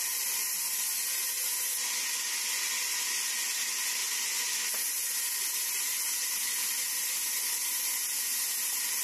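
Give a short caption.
Sawmill band saw running steadily as mango-wood planks are fed through its blade: a loud, even, high hiss with a faint steady whine, without a break.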